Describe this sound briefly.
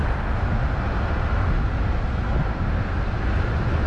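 Driving noise from a camera on a Jeep Wrangler's hood: a steady low wind rumble on the microphone over the engine and tyre noise.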